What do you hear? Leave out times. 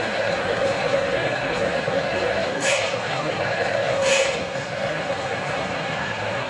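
Production machinery running steadily as non-woven fabric feeds over its rollers, a constant mechanical hum with several steady tones.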